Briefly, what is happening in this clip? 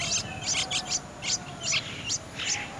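Nestling songbirds begging for food.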